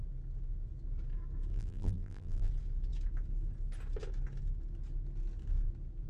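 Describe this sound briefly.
Low rumble of a camping car driving slowly over a rough, potholed dirt road, heard from inside the cab, with a constant rattling and clattering of the vehicle's loose fittings and contents shaken by the bumps.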